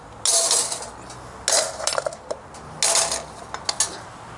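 Metal spoon clinking and scraping against a saucepan while mashed potato is stirred as it warms on the grill, about one clink or scrape a second.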